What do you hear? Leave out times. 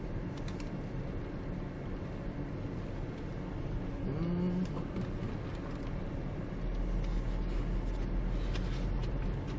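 Car driving slowly along a dirt road, heard from inside the cabin: a steady rumble of engine and tyres, with scattered small clicks and knocks.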